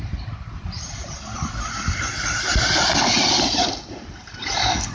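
Electric Team Associated RC8 truggy running on a 4S LiPo, accelerating across grass. Its motor and drivetrain whine rises from about a second in, is loudest around three seconds, and drops away about four seconds in, then picks up again.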